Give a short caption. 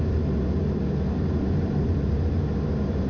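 Steady jet engine noise inside the cockpit of an EA-18G Growler, its two turbofans running at an unchanging setting. The noise is loud and even, with no spool-up or launch in it.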